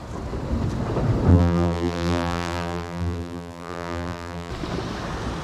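Sea waves washing against a rocky shore, with wind buffeting the microphone in low rumbles, strongest about one and a half seconds in. The sound cuts out for a moment near the end.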